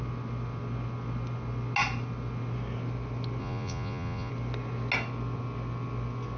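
Metal spoon clinking sharply twice against a glass baking dish while spreading sauce, over a steady low hum.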